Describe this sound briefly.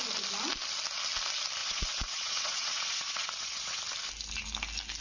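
A tempering of dried red chilli, mustard seeds and dal sizzling in hot oil in a pan, with curry leaves added, as a steady frying hiss.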